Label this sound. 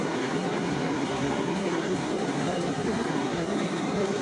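fire engine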